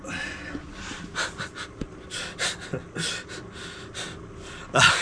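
A man laughing under his breath in short, breathy puffs a few times a second, breaking into two louder bursts of laughter near the end.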